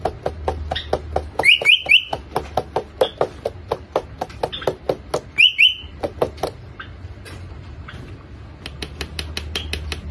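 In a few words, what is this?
cockatiel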